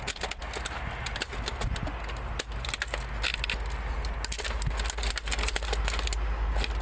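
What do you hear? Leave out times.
A fax machine's plastic casing being stomped and trampled under leather riding boots, cracking, snapping and crunching in a rapid, irregular run of sharp impacts, over a steady low rumble.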